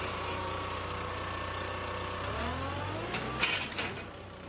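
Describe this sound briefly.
Forklift engine running steadily under the operator.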